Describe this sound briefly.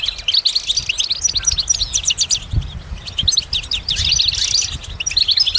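European goldfinch singing: long runs of rapid twittering notes with short pauses between phrases, along with occasional low thumps.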